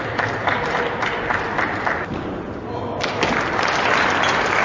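Audience applause breaking out about three seconds in and carrying on, after a stretch of scattered light clicks and taps.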